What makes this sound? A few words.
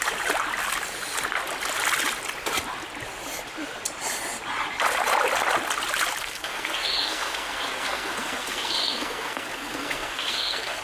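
water splashing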